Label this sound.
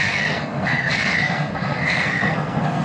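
crow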